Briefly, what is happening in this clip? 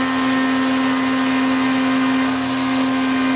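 Tormach PCNC 1100 CNC mill face-milling a 6061 aluminium plate under flood coolant.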